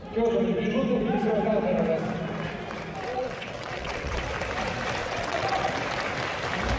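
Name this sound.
crowd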